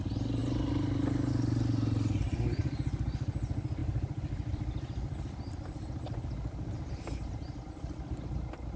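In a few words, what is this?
vehicle engine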